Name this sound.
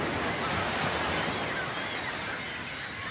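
ocean waves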